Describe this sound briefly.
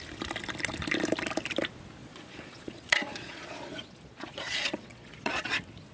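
A long metal spoon stirring chicken masala and freshly poured curd in a large metal pot.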